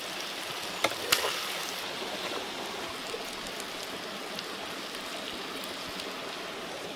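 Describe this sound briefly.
Steady hiss of fish, chillies and herbs sizzling in a hot wok over a wood fire, with a few sharp clicks.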